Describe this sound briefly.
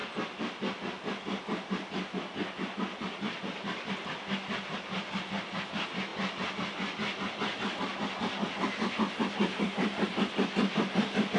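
LMS Jubilee class three-cylinder 4-6-0 steam locomotive No. 45596 'Bahamas' working a passenger train, its exhaust beating in a fast, even rhythm.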